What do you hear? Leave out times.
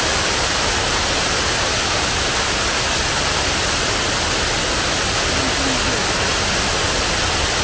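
Steady, even rush of falling water from a waterfall, Shiraito Falls, with no change in level throughout.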